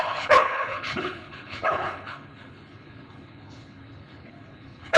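Labrador retriever barking in short single barks: two in quick succession at the start, another about two seconds in, and one more near the end.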